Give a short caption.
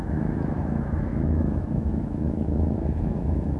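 Kitten purring, a steady low rumble.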